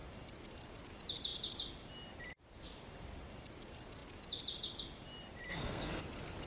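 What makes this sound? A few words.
bird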